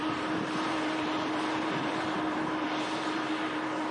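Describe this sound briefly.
Cessna 172's piston engine and propeller running at low taxi power, with gusty wind rumbling on the microphone.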